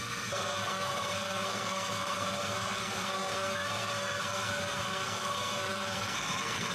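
Small electric cement mixer running, its drum turning a batch of mortar: a steady motor whir with a hum that gets louder about half a second in.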